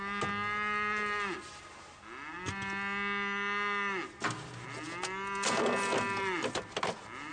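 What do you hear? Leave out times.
Cattle mooing: six long calls one after another.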